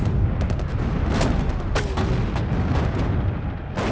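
Rapid, massed rifle fire: many shots in quick, uneven succession over a low rumble, with a falling whine about two seconds in.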